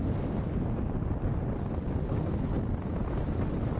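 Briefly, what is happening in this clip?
Strong wind buffeting the microphone: a loud, steady low rumble.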